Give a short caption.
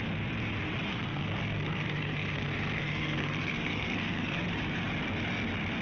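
Monster truck engines running very loud as the trucks drive off one after another, the engine pitch rising and falling.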